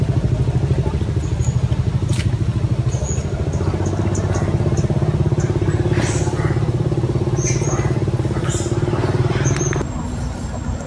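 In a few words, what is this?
engine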